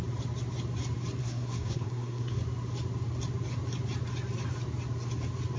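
Shaving brush scrubbed over a lathered face: a run of quick scratchy brush strokes over a steady low hum.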